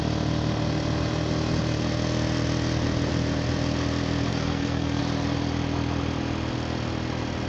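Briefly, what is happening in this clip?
Small motorcycle engine running while riding along the road, with wind rushing over the microphone; the engine note rises and falls a few times as the throttle changes.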